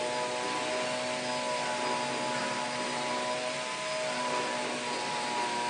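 CNC machining center running: a steady whirring machine noise with several held tones over a hiss.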